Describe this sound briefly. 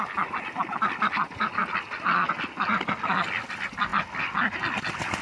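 A flock of domestic ducks quacking.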